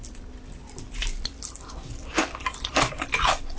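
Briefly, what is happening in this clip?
Close-miked wet chewing and mouth sounds from eating raw ice goby sashimi and dressed salad: dense moist clicks, smacks and squelches.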